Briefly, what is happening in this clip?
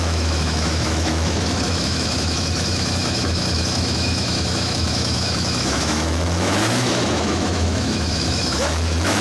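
Jaguar 4.2-litre DOHC straight-six running on carburettors through open headers with no exhaust fitted, on its first run after installation.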